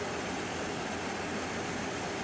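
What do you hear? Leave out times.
Diesel multiple unit (DR2900 and DR3000 cars) standing at the platform with its underfloor diesel engines idling: a loud, steady running noise with a constant low hum.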